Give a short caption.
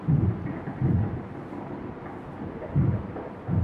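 Live percussion: about six deep drum strikes at uneven intervals over a low rumbling bed.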